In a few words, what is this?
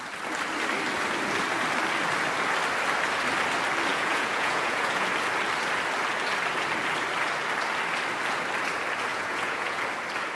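applause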